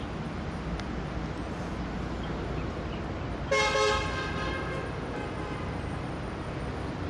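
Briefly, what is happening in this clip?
Steady rumble of 25T passenger coaches rolling past on the rails.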